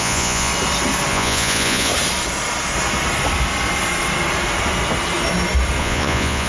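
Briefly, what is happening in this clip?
Sierra Railway No. 28, a Baldwin 4-6-0 steam locomotive, hissing steam steadily.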